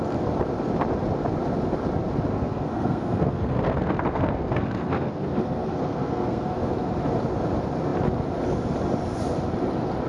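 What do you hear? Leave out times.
Steady rush of wind buffeting the microphone and water washing along the hull of a moving passenger boat, with a faint hum from the boat's engine underneath.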